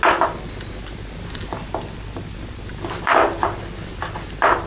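White polypropylene pipe fittings being handled and pressed together by hand on a wooden board, giving a few sharp plastic clicks and knocks, three of them louder.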